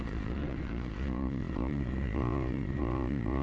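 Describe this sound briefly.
Dirt bike engine under a rider's throttle, the engine note sweeping up and falling again and again as the throttle is opened and rolled off.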